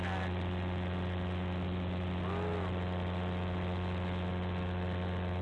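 Propeller plane's engine and propeller, heard from inside the cabin: a loud, steady drone with a strong low hum.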